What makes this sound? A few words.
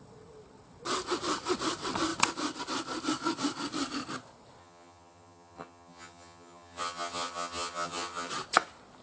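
hand saw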